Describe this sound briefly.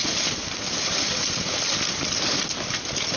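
Small kindling fire of thin twigs over bark tinder crackling, with irregular sharp pops and snaps as the kindling catches.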